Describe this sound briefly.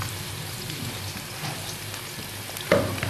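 Chicken pakora deep-frying in hot oil in a karahi, the oil sizzling and crackling steadily as a metal slotted skimmer moves the pieces.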